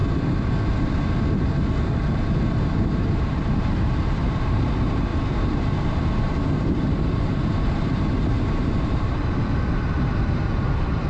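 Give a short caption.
Sur Ron Light Bee electric dirt bike running at a steady speed, its motor giving a steady whine of several high tones over heavy wind rumble on the microphone.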